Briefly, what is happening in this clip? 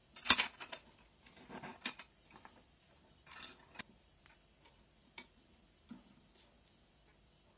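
Hands working a bicycle handlebar and stem: scattered clicks and taps of metal parts and small bolts, with rubbing and scraping, as the stem's faceplate comes off and the bar is set into the clamp.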